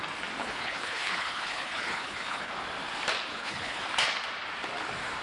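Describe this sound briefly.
Ice hockey play: skates scraping on the ice under a steady rink noise, with sharp clacks of sticks and puck.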